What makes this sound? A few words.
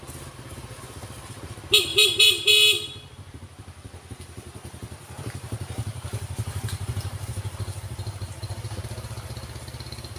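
vehicle horn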